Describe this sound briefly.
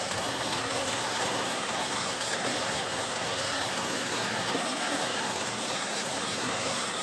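Engine of a mini tractor running steadily while its front-mounted reaper cutter bar mows grass.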